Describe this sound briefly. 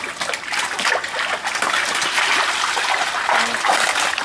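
Fish splashing and thrashing in a crowded net in shallow water, with water trickling and pouring off a scoop net and bamboo baskets as the catch is lifted: a continuous run of irregular splashes and trickles.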